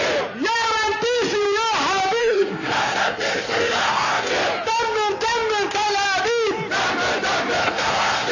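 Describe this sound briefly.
Protest chant in call and response.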